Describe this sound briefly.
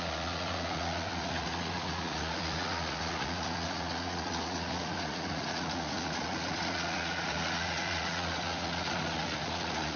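Kubota DC70 rice combine harvester's diesel engine running steadily as the machine cuts and threshes rice, a constant low hum.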